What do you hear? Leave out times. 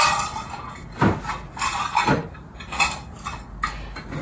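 Brass serving utensils clinking against one another and the metal hooks of a wall rail as they are hung up: a series of irregular metallic clinks.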